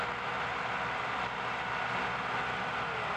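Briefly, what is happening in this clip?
Massey Ferguson 260 tractors' diesel engines running hard and steady under heavy load, pulling a loaded sugarcane trolley through soft field soil.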